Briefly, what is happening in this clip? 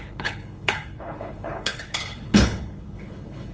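Spoon scraping and clinking against a saucepan as thick béchamel sauce is scooped and tipped out, a quick string of short scrapes and taps.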